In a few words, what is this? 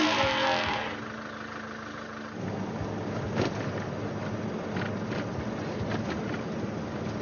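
elephant; car engine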